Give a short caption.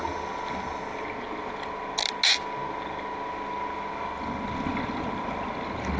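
Underwater water noise with gurgling and bubbling, picked up by a camera under water.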